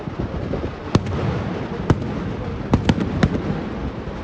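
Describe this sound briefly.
Kerala temple-festival fireworks (vedikettu) going off in a long, dense series.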